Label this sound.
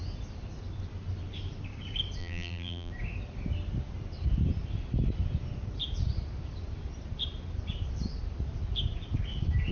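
bird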